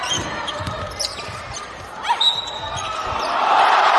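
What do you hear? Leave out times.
Live basketball game sound in an arena: the ball bouncing on the hardwood court amid voices and crowd noise.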